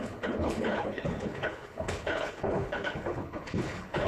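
Footsteps and irregular knocks on the metal floor of a helicopter's hollow cargo cabin, a few sharp thuds spaced unevenly.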